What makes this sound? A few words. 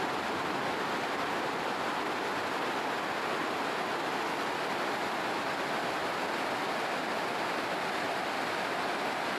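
river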